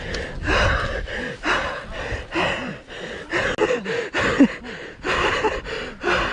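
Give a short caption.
A mountain biker breathing hard.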